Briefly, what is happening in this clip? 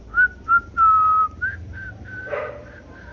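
Whistling.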